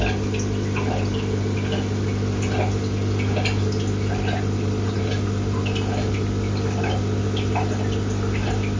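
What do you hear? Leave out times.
Aquarium water circulation: a steady low hum with water trickling and dripping in small irregular ticks.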